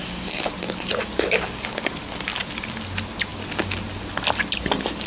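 A person chewing food close to the microphone, making small, irregular mouth clicks.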